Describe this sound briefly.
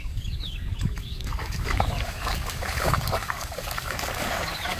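Water pouring and dripping from a square bamboo-lever lift net as it is hauled up out of flood water, with fish thrashing and splashing in the bottom of the net.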